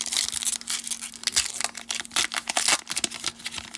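Plastic wrapper of a Topps baseball card pack being torn open and peeled back off the cards: a quick, irregular run of crinkling and crackling.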